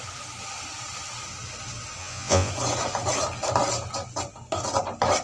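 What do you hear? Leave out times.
A metal spoon scraping and clattering against an aluminium kadai while stirring frying onion-tomato masala, in two spells of stirring.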